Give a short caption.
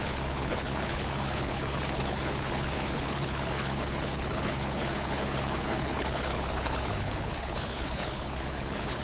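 Single-engine propeller plane's engine and propeller heard loud inside the cockpit, running steadily as a dense drone with a deep steady hum.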